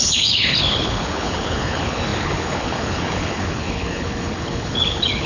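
Songbirds chirping over the steady rush of a fast mountain river. A loud flurry of calls comes in the first second, and more short calls near the end.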